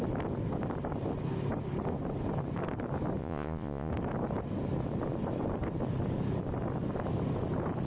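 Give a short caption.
Wind buffeting the built-in microphone of a chest-mounted camera on a moving motor scooter: a steady, loud low rush with the scooter's small engine humming underneath.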